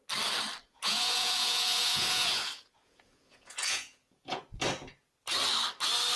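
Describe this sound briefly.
Cordless drill-driver with a T20 Torx bit running in short spells as it backs out the screws of an oven door's glass retaining clips.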